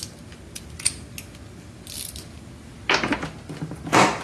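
Metal handling sounds of a torque wrench being changed over on a torque tester: a few faint small clicks, a short clatter about three seconds in, and one sharp metallic click just after four seconds as the next wrench is fitted to the tester's drive.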